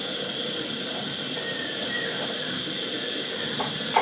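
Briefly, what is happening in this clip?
Hot oil in a kadai sizzling steadily as noodle-coated Maggi balls are dropped in one at a time for deep-frying, with a few faint soft plops as the balls go in.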